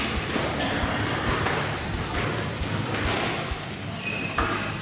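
Footsteps and scattered thuds on a squash court floor in a hard-walled court, with a short squeak about four seconds in.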